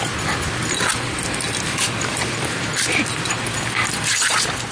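Garden-hose nozzle spray splashing as two small terriers snap and bite at the water jet, in short splashy bursts about once a second, with a longer one near the end.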